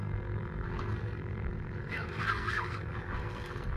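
Wind rumbling on the microphone while a hooked redfish is played on a bent rod, with a brief raspy, warbling burst about two seconds in.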